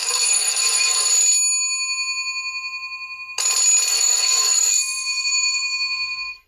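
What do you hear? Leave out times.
Alcatel VM800 mobile phone playing a telephone-bell ringtone through its small loudspeaker.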